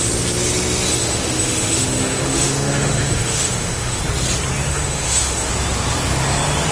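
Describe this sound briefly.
Small electric RC airplane motor.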